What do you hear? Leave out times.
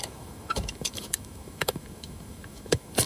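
Handling noise from a camera being set down on the ground: a scatter of short, sharp clicks and knocks.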